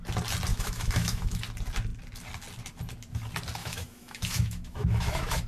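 Foil-wrapped trading card packs crinkling and rustling as hands pull them out of a cardboard box and set them down in stacks. There are a few louder knocks near the end.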